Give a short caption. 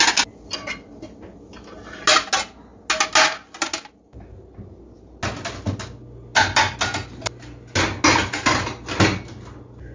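White ceramic plates clinking and knocking together as they are lifted out of a dishwasher rack and stacked on a cupboard shelf: a long run of sharp clinks, many coming in quick clusters.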